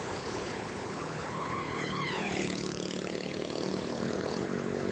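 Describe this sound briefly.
Road traffic.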